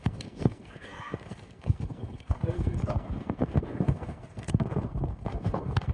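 Microphone handling noise: a rapid run of knocks, clicks and rustles as a microphone is handled and fitted, with indistinct low voices underneath.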